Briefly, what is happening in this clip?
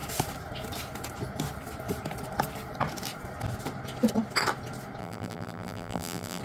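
A metal spoon mixing soft butter cookie dough in a bowl as flour and corn starch are worked in: faint scraping and squishing with scattered light clicks of the spoon against the bowl.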